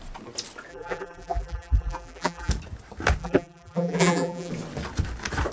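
Irregular knocks, clicks and low thumps of fishing gear being handled on a small boat, with a brief voice about four seconds in.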